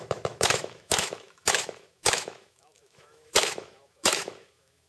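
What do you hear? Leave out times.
Semi-automatic pistol firing rapid strings of shots, in quick pairs and bursts of up to about six.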